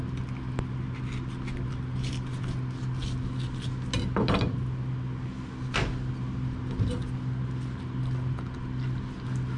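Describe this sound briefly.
Kitchen knife cutting and scraping through a Korean rockfish (black rockfish) on a plastic cutting board while it is filleted, with a few sharp knocks.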